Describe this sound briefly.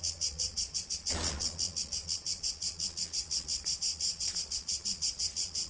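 A steady, high-pitched insect chorus chirring with a fast, even pulse.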